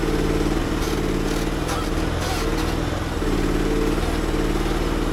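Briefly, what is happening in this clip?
Small petrol engine of a stand-on mini loader running steadily on held throttle while the machine drives with a full bucket of sand.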